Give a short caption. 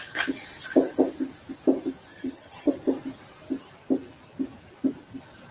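Dry-erase marker writing on a whiteboard: an irregular run of short squeaks and taps as letters are drawn.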